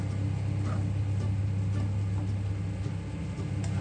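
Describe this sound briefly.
Spatula stirring enoki mushrooms and tomato in simmering broth in a stainless steel wok, with a few short scrapes against the pan and a steady low hum underneath.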